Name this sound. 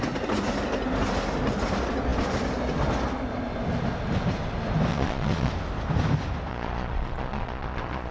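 train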